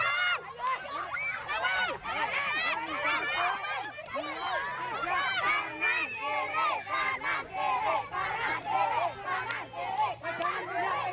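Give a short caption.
A group of children shouting and cheering excitedly, many high voices overlapping all through.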